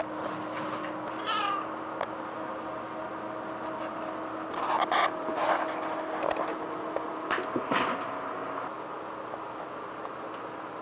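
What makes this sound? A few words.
cat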